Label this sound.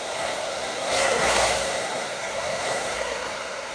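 hair dryer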